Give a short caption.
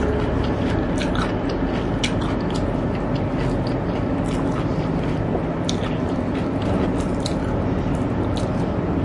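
Close-up mouth sounds of a person eating biryani by hand: chewing, with many short sharp clicks and smacks scattered throughout, over a steady background noise.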